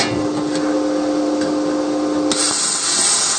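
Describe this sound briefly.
Steel bar and plate clinking on a steel workbench.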